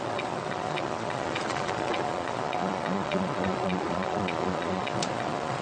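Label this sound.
turn signal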